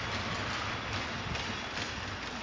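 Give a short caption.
Audience applauding.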